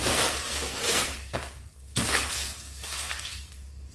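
Packaging rustling and crinkling as it is handled and opened by hand, loudest in the first second and a half, with a sharp crinkle about two seconds in and a short click near the end.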